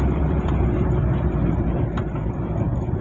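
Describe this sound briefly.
Car driving along a road: steady engine hum and road noise from the moving vehicle.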